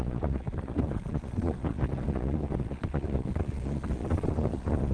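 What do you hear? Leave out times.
Wind buffeting the microphone from a moving car, a loud, uneven rumble with road noise underneath.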